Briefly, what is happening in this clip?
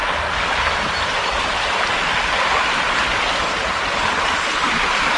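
Steady rush of river water pouring over a weir, a constant even roar without a break.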